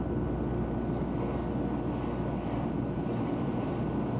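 300 Series Shinkansen running noise heard from inside the passenger car: a steady low rumble with hiss as the train runs into a station platform.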